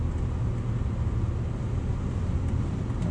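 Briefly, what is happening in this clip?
MacNeil car wash tunnel running, heard from inside the car's cabin: a steady low hum with water spray hitting the windshield and body.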